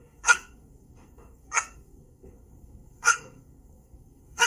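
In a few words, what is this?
goat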